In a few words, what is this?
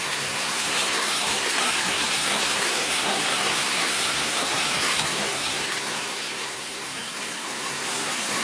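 water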